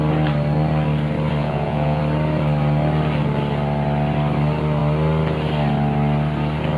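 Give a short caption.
Tiger two-stroke backpack brush cutter with a cutting blade, its engine running steadily while it cuts grass, the pitch wavering slightly as the load changes.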